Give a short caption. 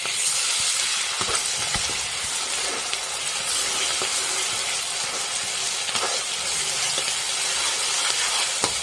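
Onions, ginger-garlic paste and chopped green chillies sizzling in hot oil in a deep pan, with a spatula stirring and scraping and clicking against the pan now and then.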